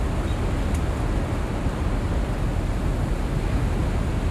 Hunsballevej, Struer, Danmark - Struer Beach heavy wind, distant sea.
Struer_Beach heavy wind, distant sea. Recorded with Rode NT-SF1 Ambisonic Microphone. Øivind Weingaarde.
30 September 2022, ~17:00